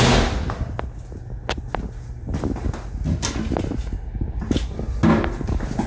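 A short, loud rushing burst near the start, a few light clicks about one and a half seconds in, and a sharp knock about five seconds in: handling and knocking noises in a small tiled bathroom.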